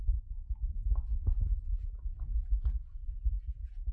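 Mastiff puppy playing with a rubber ball: a low, irregular thumping rumble, with a few sharp knocks as the ball and paws hit the tile floor.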